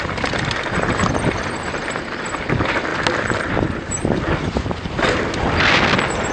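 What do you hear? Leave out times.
Downhill mountain bike ridden fast over a bumpy dirt trail, heard from a helmet camera: wind rushing over the microphone, tyres on dirt and the bike rattling and knocking over the bumps.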